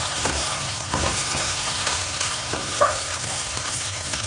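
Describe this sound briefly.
Onions and tomato paste sizzling in hot oil in a frying pan while a wooden spoon stirs and scrapes through them, with scattered small knocks of the spoon against the pan.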